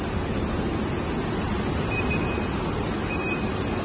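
Steady rushing background noise of a busy indoor hall, with two faint short high tones about two and three and a half seconds in.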